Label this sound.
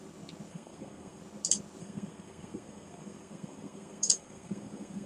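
computer mouse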